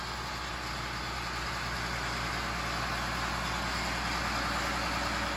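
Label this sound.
combine engine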